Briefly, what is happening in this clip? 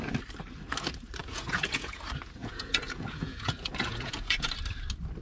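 Water sloshing and splashing in a shallow rock pool as an arm gropes inside a rock crevice, with irregular small splashes, drips and clicks.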